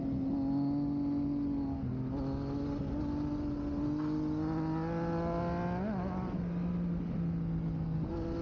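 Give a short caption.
Sport motorcycle engine under way.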